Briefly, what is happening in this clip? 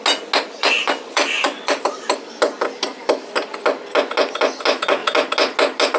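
Brick hammer and trowel tapping and knocking on clay bricks as they are laid and bedded in mortar.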